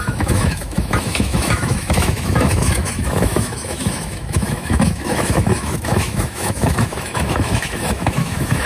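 Roofing tear-off shovels scraping and prying old asphalt shingles off a wooden roof deck, in a steady run of irregular scrapes, knocks and rattles as the torn shingles clatter loose.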